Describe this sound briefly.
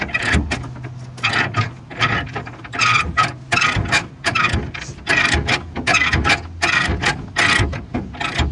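Ratchet chain binder being cranked to tighten a tie-down chain, its pawl clicking in rapid runs of strokes broken by short pauses.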